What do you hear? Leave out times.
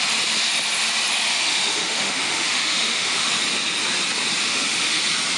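Engine Alliance GP7200 turbofans of an Air France Airbus A380 at taxi power: a steady jet whine and rush as the airliner rolls past.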